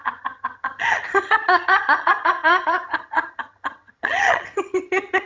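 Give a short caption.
A woman laughing in about five long bouts, each a rapid run of ha-ha pulses, with short breaths between. It is laughter without any cause, laughing alone as practised in laughter yoga.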